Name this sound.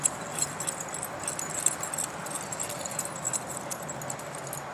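jingling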